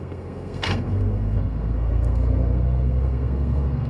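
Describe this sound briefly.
Mercedes Actros truck's diesel engine heard from inside the cab, running low and steady.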